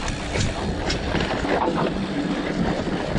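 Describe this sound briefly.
Mountain bike rolling downhill on a dry dirt singletrack: tyre noise on the dirt and wind rumble on the microphone, with scattered clicks and rattles from the bike over bumps.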